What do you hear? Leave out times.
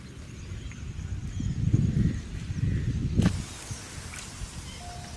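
Outdoor rural ambience: uneven low rumbling bursts.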